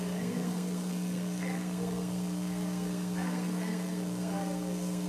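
Steady electrical mains hum from the microphone and sound system, with faint, distant speech under it.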